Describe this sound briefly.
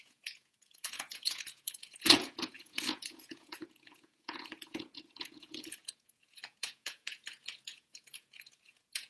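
A deck of astrology cards being shuffled by hand: runs of quick, light flicks and clicks of card edges with short pauses between them, and two louder flurries.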